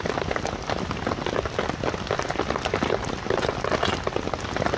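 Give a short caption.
Rain falling on a tarp shelter: a dense, irregular patter of drops that swells and eases a few times.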